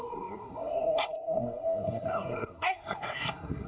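Siberian huskies howling, long held howls that slide slowly down in pitch, two overlapping at the start, with a few short sharp yips breaking in.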